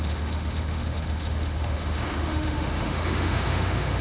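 Ford Model T's four-cylinder engine running at low road speed: a steady low rumble heard from inside the open car, with a fast even ticking over it for the first couple of seconds and more noise building about two seconds in.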